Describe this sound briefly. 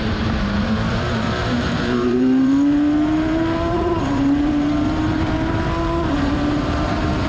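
Race car engine running hard through its gears. The pitch climbs steadily and drops back at each upshift.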